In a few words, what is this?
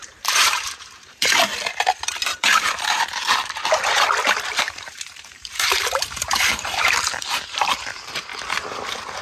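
water splashing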